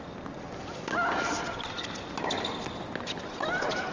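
Tennis rally: three sharp racket strikes on the ball about a second and a quarter apart, the first and last each followed by a player's short grunt.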